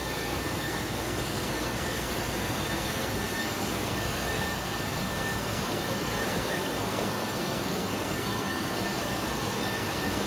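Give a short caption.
Ship's engine-room machinery, with the main diesel engine running: a loud, steady mechanical din that does not change, with a thin, steady high tone over it.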